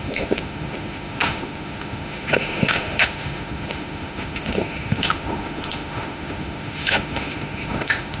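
Scattered short clicks and wet mouth smacks from a child sucking on a sour hard-candy pacifier, faint between the clicks.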